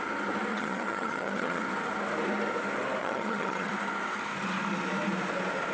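A small electric motor whirring steadily, with a constant low hum and a higher steady tone.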